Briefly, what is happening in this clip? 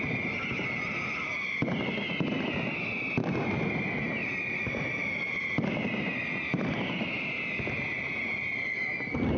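Aerial fireworks going off nonstop.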